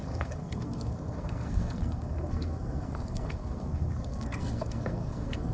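Wind buffeting the microphone in a steady low rumble, with scattered faint clicks and ticks throughout.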